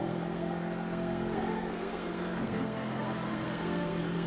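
Suzuki GSX250R's parallel-twin engine running at a steady speed while the motorcycle is ridden, with a brief wobble in pitch a little after halfway.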